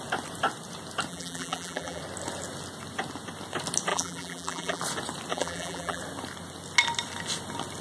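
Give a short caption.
Ice cubes in water in a ceramic bowl faintly clinking and ticking against each other and the bowl as ferrets nose at them, with light splashing.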